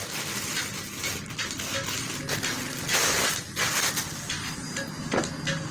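Thin plastic bag crinkling and rustling as jeans are pulled out of it, with two louder rustles around three and three and a half seconds in and a sharp click a little later.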